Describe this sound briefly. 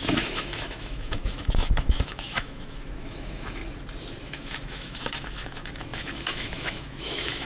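Paper and thin cardboard rustling and scraping as a printed manual is handled in its card folder.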